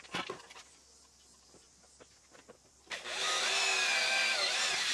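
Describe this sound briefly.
Cordless drill boring holes into an aluminium mast tube, running in three bursts.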